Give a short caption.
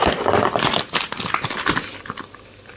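A cardboard mailing box being cut open with a small blade and its clear plastic packing handled: scattered crinkles and short tearing sounds.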